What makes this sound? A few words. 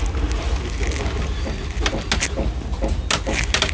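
screwdriver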